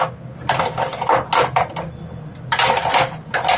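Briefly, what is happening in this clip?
Kitchen utensils and other items being handled and shifted about during a search for a knife.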